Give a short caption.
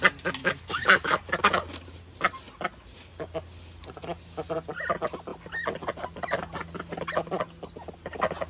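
Domestic ducks and chickens calling in a pen.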